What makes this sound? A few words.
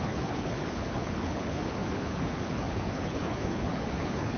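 floodwater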